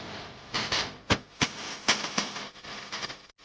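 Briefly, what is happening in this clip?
Rice crusts deep-frying in hot oil in a pan.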